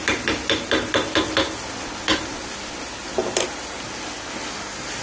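Wooden spoon clicking against a frying pan about five times a second as chopped onions are stirred, then two single knocks. After that a faint steady sizzle of the onions frying in rendered pork fat.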